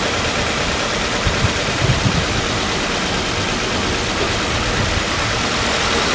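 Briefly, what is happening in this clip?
Subaru Impreza G4 2.0i-S's 2.0-litre flat-four boxer engine, heard at the open engine bay. It idles steadily.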